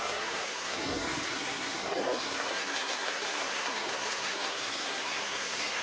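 American Standard Madera toilet flushing through a flushometer valve: a loud, steady rush of water into the bowl, with a low thump about a second in.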